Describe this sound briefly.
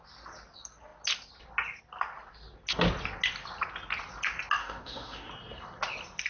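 Close-miked hand-eating: wet chewing and lip smacks, with squelching as rice and fish curry are mashed and mixed by hand. The sounds come as irregular short clicks and smacks, a few of them louder.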